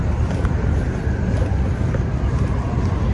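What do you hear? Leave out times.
Steady low rumble of city street ambience with distant traffic, heard on a body-worn camera while walking, with a few faint ticks.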